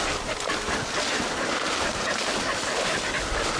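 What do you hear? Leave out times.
Panting close to the microphone.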